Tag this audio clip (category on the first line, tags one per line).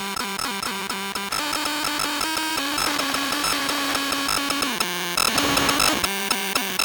Sound effects > Objects / House appliances
field-recording
circuits
coil
ipad
pick-up
electric
magnetic
electromagnetic
field
noise
pickup
tablet
electrical